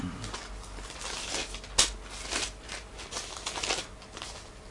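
Rustling and light clicks of hands handling a tablet while looking up a passage, with one sharper click about two seconds in.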